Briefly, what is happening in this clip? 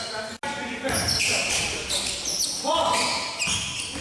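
Sounds of a basketball game in a gym: the ball bouncing on the hardwood floor, players' voices calling out, and brief high sneaker squeaks, all echoing in the hall.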